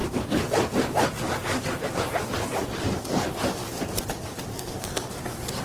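A cloth rag wiped back and forth across a work table top: a quick, irregular series of rubbing strokes, several a second, that clean dust off the surface.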